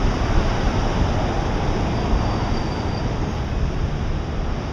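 Heavy Pacific surf breaking and churning over a rocky shore: a steady roar of waves, easing slightly toward the end.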